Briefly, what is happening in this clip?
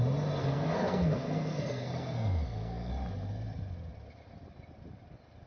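Turbocharged Nissan TB42 petrol straight-six in a 4x4 truck revving hard through skids on dirt, its pitch rising and falling several times.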